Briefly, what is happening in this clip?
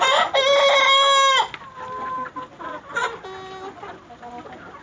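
Flock of desi chickens clucking.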